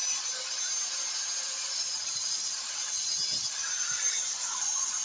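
Handheld angle grinder cutting metal: the disc runs steadily with a high whine over the grinding noise, then cuts off suddenly near the end.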